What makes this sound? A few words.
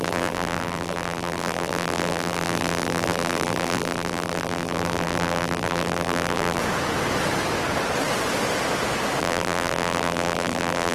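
ocean waves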